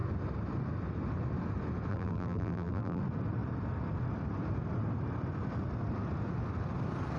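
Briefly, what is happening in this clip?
Yamaha SZ motorcycle's single-cylinder engine running steadily as it rides along, heard from the bike-mounted camera together with heavy wind noise on the microphone.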